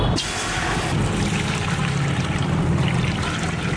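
Water poured in a steady stream from a steel pot into a large steel vessel of wheat flour, splashing as it fills, starting about half a second in.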